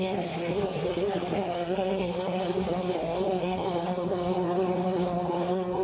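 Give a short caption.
Several 2.5-litre class racing hydroplanes running flat out together: a loud, steady engine drone over a hiss.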